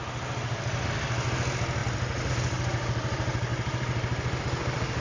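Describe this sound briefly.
Small motorbike engine running under way, with steady wind and road noise.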